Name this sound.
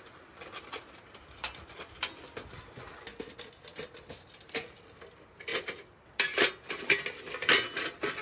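wood stove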